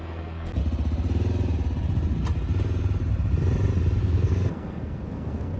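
Zongshen RX3 motorcycle's single-cylinder engine running under way. About a second in it gets suddenly louder, its note rising and falling with the throttle, then drops back to a steadier drone about a second before the end.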